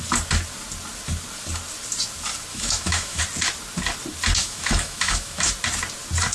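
A kitchen utensil knocking and scraping against the plastic bowl of a switched-off food processor while stirring thick ground fish paste: a string of irregular light clicks and dull knocks.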